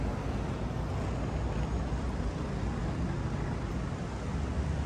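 Steady city road traffic noise from passing cars, an even din strongest in the low range, with no single event standing out.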